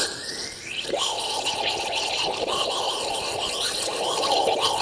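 Aerosol brake parts cleaner spraying steadily through its thin extension straw into a caliper bracket's slide-pin bore, the liquid hissing and splashing back out of the bore.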